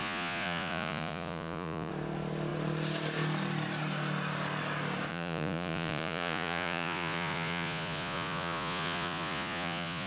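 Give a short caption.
Jet engines of a Korean Air twin-engine wide-body airliner spooling up to takeoff thrust and rolling down the runway.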